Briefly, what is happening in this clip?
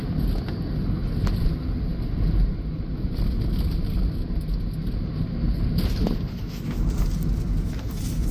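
Car driving, with steady low road and engine rumble heard from inside the cabin.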